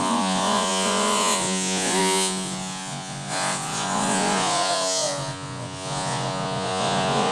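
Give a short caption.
Several 2000cc stock car cross race cars running hard around a dirt track, their engines revving up and down over one another as they accelerate and lift off. There are runs of quick rising sweeps through the gears and occasional tyre squeal.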